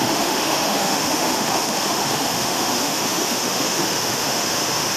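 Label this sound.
floodwater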